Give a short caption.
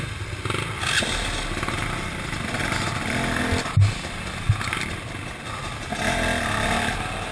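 Enduro motorcycle engine running steadily as the bike rides over a rough forest trail. Sharp knocks and clatter come from the bike over the ground.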